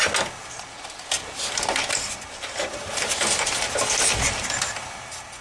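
Power-supply cables and plastic connectors being handled and pushed around inside a metal PC case: irregular rustling with scattered clicks and knocks.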